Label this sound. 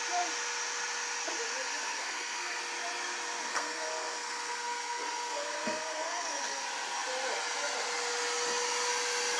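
shop vacuum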